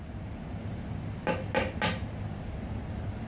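A hammer striking a two-inch piece of PVC pipe three times in quick succession, a little past a second in, driving a new fork oil seal into the lower leg of a Showa motorcycle fork.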